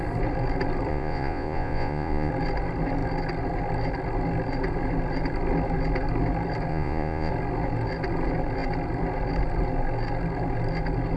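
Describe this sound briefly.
Stricker Lupo handbike rolling along a paved path: a steady rumble of tyres and drivetrain, with faint ticks at an even pace.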